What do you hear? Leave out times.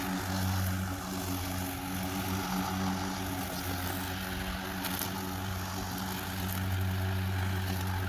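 EGO Power+ Select Cut 56-volt brushless cordless electric lawn mower running while cutting tall grass: a steady low motor-and-blade hum.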